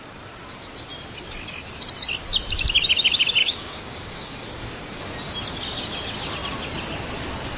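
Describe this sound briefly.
Birds chirping in quick, high trills over a steady background hiss.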